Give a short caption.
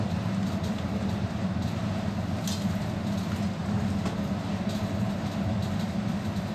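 Steady low rumbling hum with a faint even tone over it, broken by a few sharp clicks.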